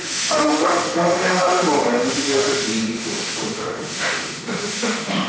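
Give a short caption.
Straw broom sweeping the sand-covered clay of a sumo ring in repeated brushing strokes.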